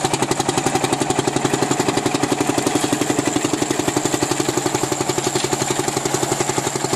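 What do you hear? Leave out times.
Field Marshall Series 3A tractor's single-cylinder two-stroke diesel engine running with a steady rapid beat while pulling a reaper binder through standing oats.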